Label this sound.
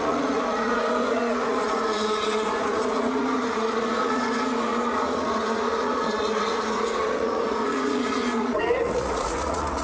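race car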